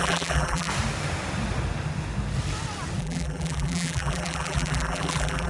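Small waves breaking and washing up on a sandy beach, with a surge of surf about the start and another near five seconds in. A steady low rumble of wind on the microphone runs underneath.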